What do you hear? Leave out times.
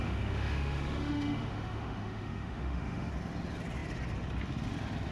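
Street traffic: vehicle engines running and passing.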